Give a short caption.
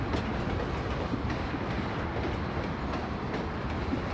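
Freight cars rolling past: a steady rumble of steel wheels on rail, with scattered clicks.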